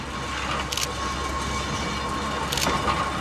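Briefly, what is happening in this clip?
Sacramento Northern electric interurban train, motor car 1005 leading, approaching and passing close by: steady motor hum and wheels rolling and clicking over rail joints.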